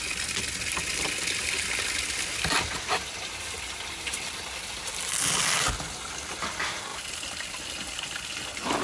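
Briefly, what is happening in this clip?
Hand-operated kitchen food chopper whirring and rattling as its blades spin through vegetables.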